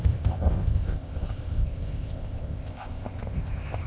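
Low, steady rumble of a vehicle heard from inside the cab as it rolls over rough farm ground, with a few light knocks.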